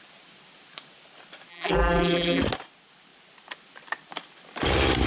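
Two-stroke chainsaw being started: the engine fires for under a second and dies, there are a few light clicks, and then near the end it starts and keeps running.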